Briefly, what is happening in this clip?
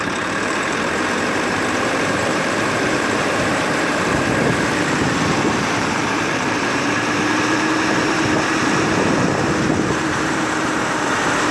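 Volvo FMX 440 tractor unit's six-cylinder diesel running under heavy load as it creeps forward with a 110-ton lowbed trailer.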